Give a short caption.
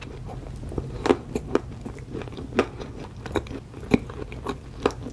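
Close-miked chewing of a soft Krispy Kreme donut with green icing and a cream topping: wet mouth sounds with many small, irregular clicks.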